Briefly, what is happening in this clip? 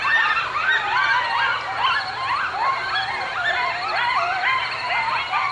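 Coyotes calling in a chorus of quick, overlapping yips and wavering howls that rise and fall in pitch without pause.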